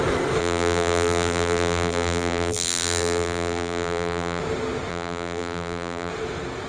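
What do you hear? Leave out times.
ICE high-speed electric train departing through the station, its running gear giving a steady rumble under a hum.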